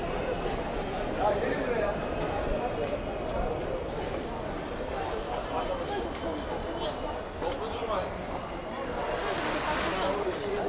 The protest in Istanbul still continue, everyday police water cannon trucks and several squadron of policemen over-equiped are positionned in Istiklal .
Istiklal street is one of the more frequented street in Istanbul, activist are screaming their dissatisfaction and are backed by the rest of the people.
Beyoğlu/Istanbul Province, Turkey, August 2013